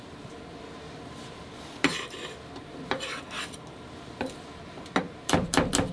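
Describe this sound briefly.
Kitchen knife chopping an onion on a wooden cutting board: a few scattered knocks.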